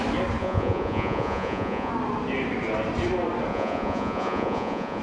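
A 700 series Shinkansen train running as it pulls out over the station tracks, with a steady hum under it and people's voices over it.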